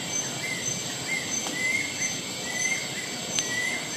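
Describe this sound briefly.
Tropical forest ambience: a steady, high-pitched insect drone made of several held tones.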